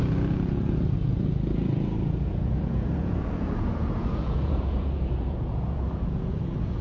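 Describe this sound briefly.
149cc Kavan S scooter engine idling at a standstill.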